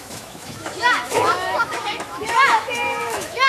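Children shouting and shrieking at play, with several loud, high-pitched calls that rise and fall over other children's voices.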